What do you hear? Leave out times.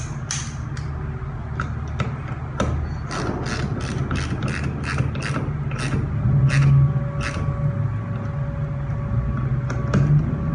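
A hand ratchet clicking in quick, uneven runs as the bolts holding a new conductor plate are run down on a Mercedes 722.6 transmission valve body.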